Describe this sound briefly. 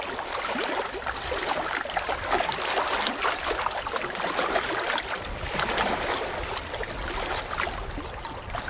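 Loch water lapping and trickling against a stony shore: a steady, rippling wash that swells and eases slightly.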